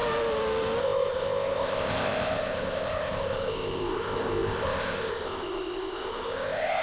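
The brushless motors and propellers of a 250-size FPV racing quadcopter on a 4S battery whining, as picked up by its onboard camera. The pitch wavers with the throttle, dips twice and climbs again near the end.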